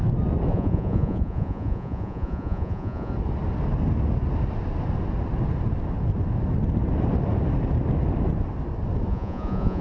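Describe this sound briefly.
Wind buffeting the microphone in paraglider flight, a steady low rush. Over it, faint short beeps of a flight variometer at shifting pitch come and go.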